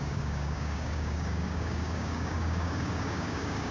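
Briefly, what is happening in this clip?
Hi-rail Chevrolet pickup work truck running steadily, with a low engine hum, as it rolls slowly along the rails on its guide wheels.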